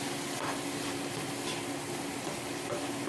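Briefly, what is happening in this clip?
A plastic spoon stirring a wet spice sauce in a plate, with irregular sharp clicks as it knocks against the plate, over a steady low hum.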